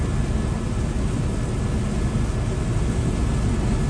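Steady low drone of a helicopter's rotor and engine, heard from inside the cabin in flight.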